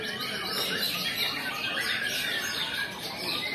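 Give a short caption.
A chorus of many caged songbirds singing at once in a contest arena, dense overlapping fast chirps and trills.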